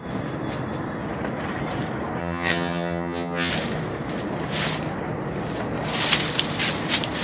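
Outdoor gas burner running steadily under a large steaming stockpot of corn, fading in just after the start, with a few light knocks and clatters as the pot is handled.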